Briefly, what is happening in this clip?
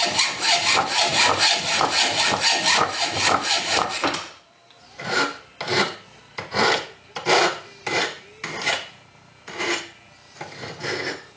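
Hand file rasping across a steel chisel blade clamped in a bench vise, taking off the bulky end where the handle was.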